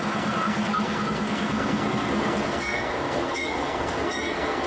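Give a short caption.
Ferromex diesel-electric locomotives running.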